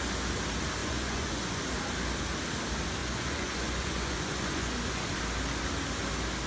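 Steady mechanical hum and hiss of a running produce packing line, with no distinct knocks or clicks standing out.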